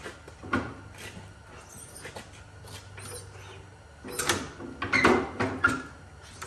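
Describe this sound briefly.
A 1944 Allis-Chalmers B's four-cylinder engine is hand-cranked over with the ignition off and the choke closed, drawing fuel in before a start.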